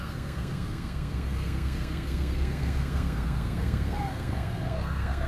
泰順公園, Da’an Dist., Taipei City - Market and Park
Traffic Sound, Sitting in the park, Near the traditional markets, Bird calls